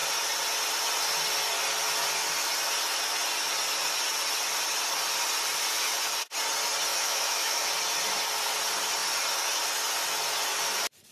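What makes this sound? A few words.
angle grinder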